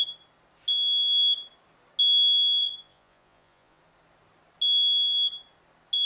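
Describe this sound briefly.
Smoke alarm sounding in the temporal-three fire pattern.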